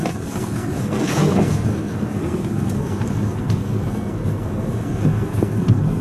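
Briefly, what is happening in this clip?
Steady engine hum inside a vehicle's cabin, with rustling and bumping as a tiger-skin rug is handled and unrolled, and faint voices.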